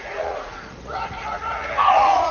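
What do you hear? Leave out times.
Players shouting on the field before a kickoff.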